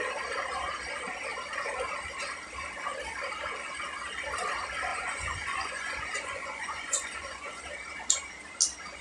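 Close-miked mouth sounds of chewing soft flatbread, with a few sharp lip smacks near the end, over a faint steady hiss.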